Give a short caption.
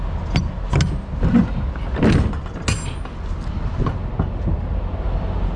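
Sharp metal clanks and knocks from a semi-trailer's rear swing door and its door-hold hook being worked, over a steady low rumble of an idling truck.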